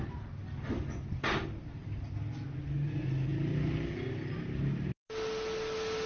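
A few household knocks, then a low drone that rises slowly in pitch for a couple of seconds. About five seconds in the sound cuts out, and a burst of TV-static hiss with a steady hum tone follows for about a second, a VHS-style transition effect.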